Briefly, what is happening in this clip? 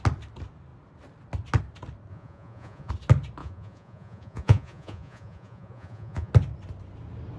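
Football being struck with the foot and stopped again in a hit-and-stop drill.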